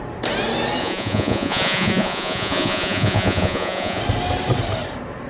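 Power drill with a T20 Torx bit running for about four and a half seconds, starting just under half a second in, as it backs screws out of a Tesla Model S door. The motor's pitch wavers up and down with the trigger and load.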